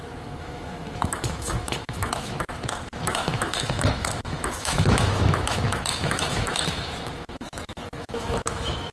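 Table tennis rally: rapid, irregular clicks of the ball struck off the bats and bouncing on the table, with a louder thump about halfway through. The clicks thin out and stop near the end.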